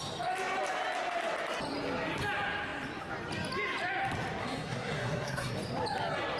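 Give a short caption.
Indoor basketball game: spectators' voices and shouts mixed with basketballs bouncing on a hardwood court, echoing around a gymnasium.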